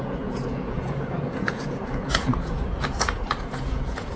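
Paper warranty card handled and folded by hand, with soft, scattered crinkles and light ticks.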